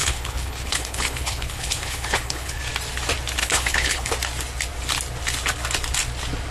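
Plastic courier mailer crinkling and crackling as it is handled and turned over in the hands, a stream of short irregular crackles.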